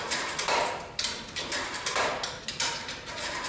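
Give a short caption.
Coin-operated washer's coin slide being worked by hand.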